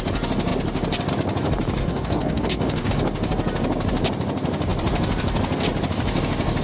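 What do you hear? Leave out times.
Small fishing boat's engine running steadily while the boat is under way, with the rush of water and wind over it.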